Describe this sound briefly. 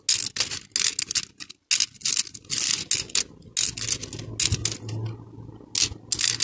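Acrylic beads clicking against clear plastic compartment trays as they are picked through and dropped by hand, a quick, irregular run of sharp little clicks.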